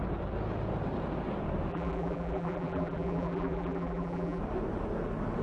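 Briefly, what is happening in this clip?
Jet noise from a four-ship formation of F/A-18 Hornets flying past.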